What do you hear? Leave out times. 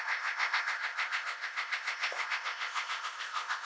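Soundtraxx Tsunami2 sound decoder in an HO scale brass CNJ 2-8-2 Mikado playing steam locomotive sounds through the model's small speaker.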